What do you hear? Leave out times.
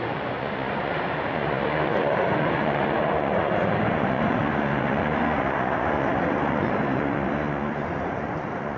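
Tupolev Tu-160 bomber's four NK-32 turbofans running at full takeoff power as it climbs out low overhead.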